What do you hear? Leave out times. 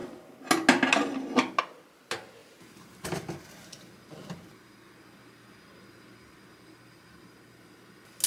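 Oven-type air fryer running with its rotisserie basket of chestnuts turning: a steady motor and fan hum with light ticking.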